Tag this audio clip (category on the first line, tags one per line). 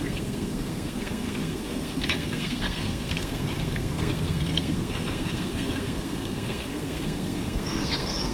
Soundscapes > Nature
Dendrophone
raspberry-pi
weather-data
data-to-sound
phenological-recording
sound-installation
natural-soundscape
artistic-intervention
alice-holt-forest
nature
modified-soundscape
field-recording
soundscape